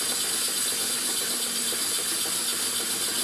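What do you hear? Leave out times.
Stuart No.1 model steam engine running on compressed air.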